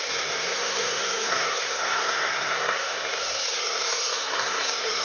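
Hychika CS18D 18-volt brushless mini chainsaw cutting through a seasoned apple-wood log about 6.5 inches thick, the motor and chain running with a steady whine under load without hesitating or stalling.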